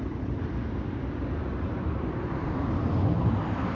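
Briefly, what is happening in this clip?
Outdoor road traffic.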